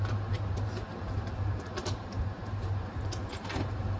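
Light, sharp metallic clinks and ticks over a steady low hum, the sharpest clink about two seconds in and another just before the end.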